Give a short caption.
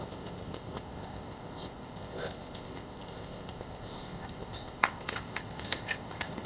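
Crisp pani puri shells cracking.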